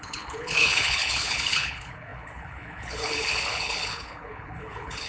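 Metal clinking and rattling of tools and engine parts as an aircraft piston engine is fitted, in two spells: about a second in and again about three seconds in.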